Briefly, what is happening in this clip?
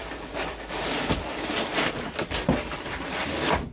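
Foam packing inserts and a cloth-bagged subwoofer being lifted out of a cardboard box: rubbing and scraping of foam, cardboard and fabric, with several dull knocks.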